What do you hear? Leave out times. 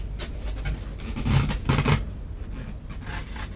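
Hand tools working on the motorcycle's mounting bolts.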